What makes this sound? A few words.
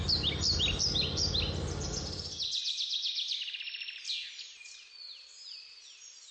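bird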